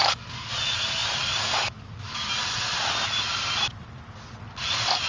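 Drill spinning a new valve against its seat in a BMW N62 V8 cylinder head, run in three bursts of about a second or so each. This is the valve being lapped in with paste so it beds into the seat and closes properly.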